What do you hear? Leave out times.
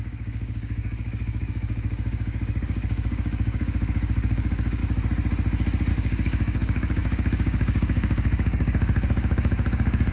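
Kawasaki Ninja 250SL's single-cylinder engine through a LeoVince aftermarket muffler.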